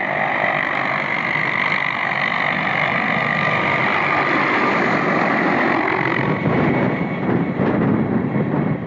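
MD 600N turbine helicopter's turboshaft engine and main rotor during a low, close flyby: a steady high-pitched turbine whine with rotor noise grows louder as it comes in, peaks about halfway through, then turns choppy as gusts of rotor wash buffet the microphone while it passes and moves away.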